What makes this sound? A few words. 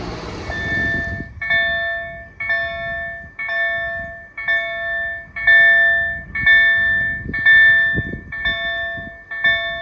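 crossing bell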